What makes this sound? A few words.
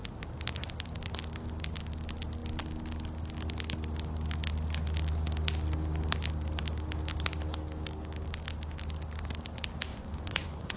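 fire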